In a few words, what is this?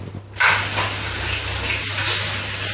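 pump sprayer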